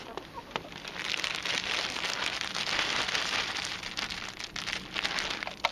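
Plastic salad-mix bag crinkling and rustling as it is shaken out, with shredded lettuce spilling onto the ground; the rustling grows louder about a second in.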